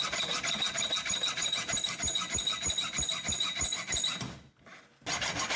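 Hand file scraping across the carbide tips of a circular saw blade in quick, regular strokes, about three a second, sharpening the worn tips. It stops briefly about five seconds in, then starts again.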